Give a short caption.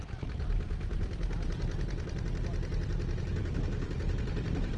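Tractor engine running steadily with a fast, even beat as it pulls a trailer loaded with passengers along a rough dirt track, heard from the trailer behind it.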